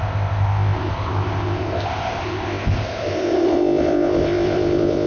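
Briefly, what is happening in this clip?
Highway traffic: a steady rumble of passing vehicles.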